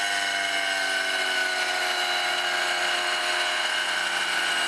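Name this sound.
tile saw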